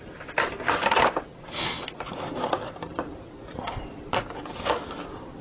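Thin clear plastic blister tray crackling and clicking as small metal model-car wheel arches are worked out of it. Scattered sharp clicks and short rustles, with a longer rustle about one and a half seconds in and the loudest click about four seconds in.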